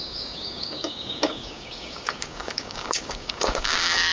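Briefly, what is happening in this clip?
Electric hair clippers buzzing steadily while cutting hair.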